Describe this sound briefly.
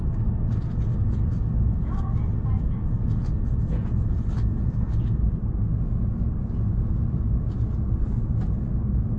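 Steady low rumble inside an E7 series Shinkansen car standing at a platform, with faint scattered clicks over it.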